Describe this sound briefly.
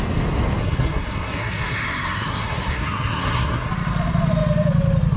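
A Polaris Sportsman 850 ATV's engine and a Segway X260 (Sur-Ron) electric dirt bike's motor riding a trail together. The engine drones steadily while the electric motor's whine rises and falls with the throttle.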